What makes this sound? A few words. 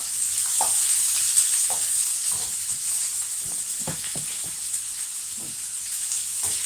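frying onion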